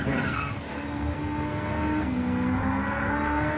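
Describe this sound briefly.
Fox-body Ford Mustang drag car doing a burnout: the engine is held at high revs, its pitch wavering up and down, while the rear tyres spin.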